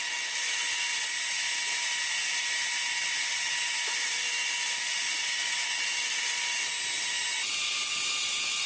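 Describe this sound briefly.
Metal lathe running, a steady mechanical whir with a thin gear whine, while cutting a double-start thread.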